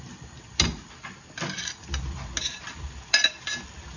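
Metal kitchen utensils clinking and tapping: about five sharp, separate clinks spread across a few seconds, each with a brief ring.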